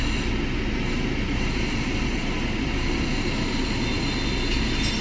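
Hyundai i20 engine idling steadily, a low rumble heard from inside the cabin.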